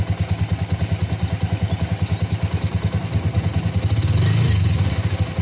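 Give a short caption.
TVS Apache RTR 200's single-cylinder engine running through its newly fitted replacement exhaust silencer, revved up and down a few times.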